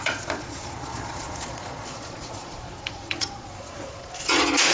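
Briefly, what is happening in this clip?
Scattered metal clicks and clinks of a T-handle hex key and small steel parts being worked on a lathe's cross slide.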